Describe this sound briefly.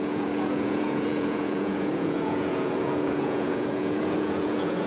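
Radio-controlled three-axle Volvo model truck driving under a heavy load, pulling a low-loader with a model excavator and a child aboard: a steady, unchanging engine-like drone over a broad background hiss.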